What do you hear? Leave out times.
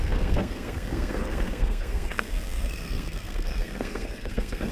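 Mountain bike rolling fast down a dirt singletrack: tyres on packed dirt and the bike's rattles, with a constant low rumble and scattered small clicks.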